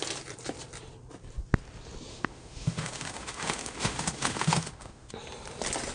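Plastic-wrapped cross-stitch kit packages rustling and crinkling as they are handled, with a few sharp clicks.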